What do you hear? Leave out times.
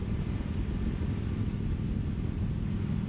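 Motorcycle engine running at a steady pitch while riding at an even speed, with road noise, and no change in revs.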